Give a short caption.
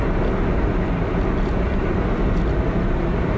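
A car driving at steady speed, heard from inside the vehicle: a continuous low rumble of road and engine noise.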